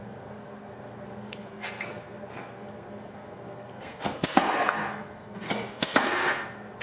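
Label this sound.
power hammer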